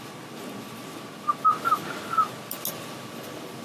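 A person softly whistles a few short notes, then a computer mouse clicks twice in quick succession.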